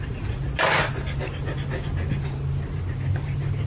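A husky panting steadily, with a short, loud burst of noise about a second in.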